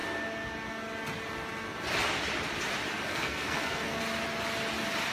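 Horizontal hydraulic waste-paper baler running, a steady machine hum with several held tones. About halfway through, a louder rushing noise sets in and carries on.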